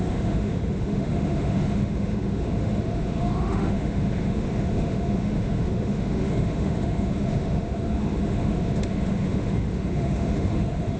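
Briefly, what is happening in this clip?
Steady cabin noise inside an Embraer 175 airliner climbing after takeoff: a low, even rumble of its underwing CF34 turbofan engines and the airflow, with a thin steady whine over it.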